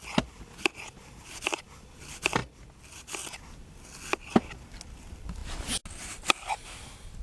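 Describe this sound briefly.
Kitchen knife slicing through raw onions onto a wooden cutting board.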